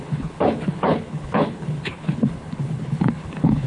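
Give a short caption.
Footsteps on a hard floor: a string of uneven knocks.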